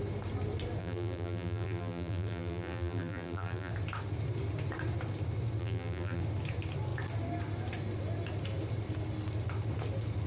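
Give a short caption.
Jackfruit-batter fritters shallow-frying in a nonstick pan of hot oil: steady sizzling with many scattered pops and crackles, over a steady low hum.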